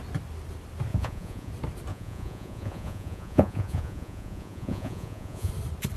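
Footsteps and scattered knocks on the wooden rungs and planks of a barn loft, with one sharper knock about three and a half seconds in.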